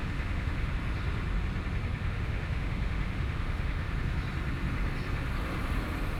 In the small square, Under the tree, Road construction noise, Traffic Sound, Hot weather, Birds
14 May, 11:46